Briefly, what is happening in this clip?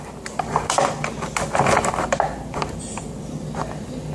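Hands working slime out of a clear plastic tub.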